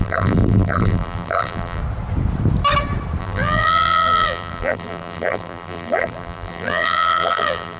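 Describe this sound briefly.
A Belgian Malinois barking repeatedly at a decoy in a bite suit while it guards him.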